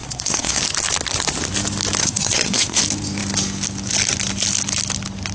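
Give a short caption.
Small clear plastic bags crinkling in irregular bursts as they are handled over and inside a cardboard shoebox.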